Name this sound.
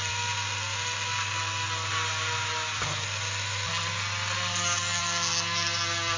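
rotary tool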